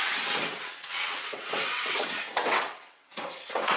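Packaging rustling and scraping as a long electric grill plate is slid out of its box, in several surges with a short break about three seconds in.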